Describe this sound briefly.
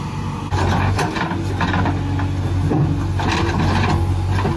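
Heavy diesel machinery engine running steadily.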